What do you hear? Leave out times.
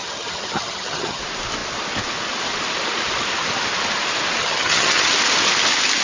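Small waterfall splashing down rocks into a stream, a steady rush of water.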